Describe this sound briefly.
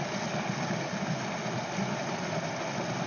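Small meadow brook running and trickling over a little step in its channel, a steady rush of water.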